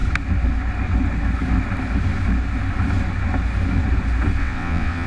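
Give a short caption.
Strong wind buffeting the camera's microphone on a 29er skiff sailing fast in heavy air, over the rush of water and spray along the hull, with scattered sharp slaps.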